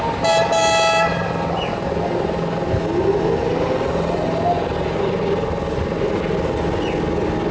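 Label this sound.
truck horn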